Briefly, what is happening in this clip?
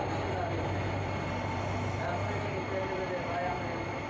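Aquarium aeration running: a steady rushing noise with a thin high whine, and faint voices now and then.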